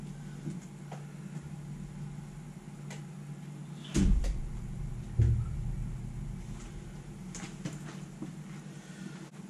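A steady low hum with a few light clicks, broken by two loud dull knocks, one about four seconds in and another about a second later.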